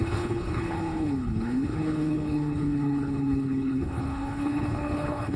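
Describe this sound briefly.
Kawasaki ZX-10R's inline-four engine at high revs with rushing wind on the bike.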